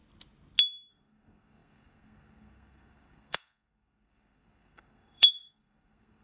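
S. T. Dupont Ligne Gatsby gas lighter's lid flicked open with a sharp click and a short, high ringing 'ping', then snapped shut with a dry click, then flicked open again with a second ping.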